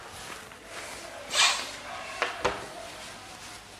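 Handling noises at a whiteboard: a short loud swish about one and a half seconds in, a few light knocks, and a palm rubbing marker writing off the board near the end.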